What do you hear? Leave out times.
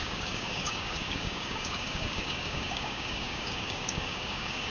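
Water from a faucet running in a thin, steady stream, with faint scattered clicks over it.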